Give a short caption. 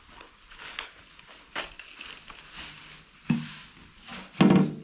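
Loose, dry moulding sand hissing as it pours out of a tipped-over steel paint tin onto concrete.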